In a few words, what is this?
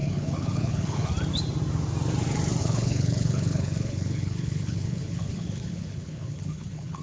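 vehicle engine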